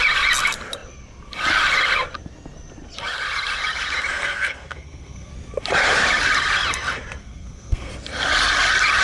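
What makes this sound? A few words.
fishing reel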